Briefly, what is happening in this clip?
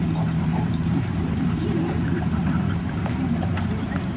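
Dogs at a dog park, with faint whimpering among them.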